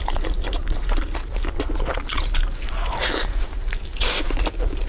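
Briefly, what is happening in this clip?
Close-up bites and chewing of sauce-glazed fried chicken wings: irregular crunching and crackling strokes as the skin and meat are bitten off and chewed, over a steady low hum.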